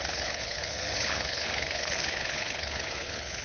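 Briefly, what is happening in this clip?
Echo SRM-230 two-stroke gas string trimmer running while cutting grass, its engine pitch shifting several times as the throttle is worked.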